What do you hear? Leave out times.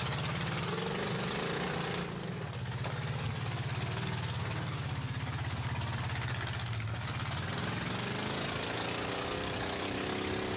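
Rock-crawler buggy's engine revving hard and unevenly as it climbs over boulders, its pitch rising and falling.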